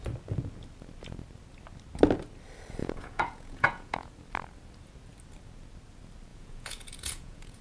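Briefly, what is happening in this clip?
Cooked king crab body shell being cracked and picked apart by hand: a string of sharp cracks and clicks.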